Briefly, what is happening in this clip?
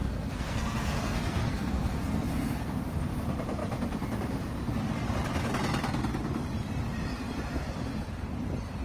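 Intermodal freight train of double-stacked containers and trailers passing close by at speed: a loud, steady rumble of wheels on the rails.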